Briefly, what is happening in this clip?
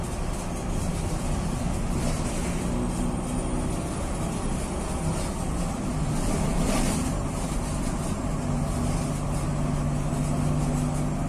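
Engine of a VW 26.330 OTA city bus running under way, heard from the rear of the cabin, its note shifting as the bus pulls and eases off.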